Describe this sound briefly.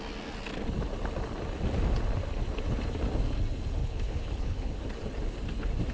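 E-mountain bike being ridden.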